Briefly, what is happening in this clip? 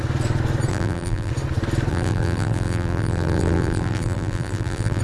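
Small motorcycle engine running steadily under way, heard close up from the rider's own bike.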